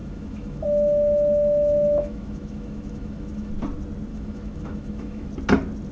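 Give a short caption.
Inside the driver's cab of a Sprinter electric train.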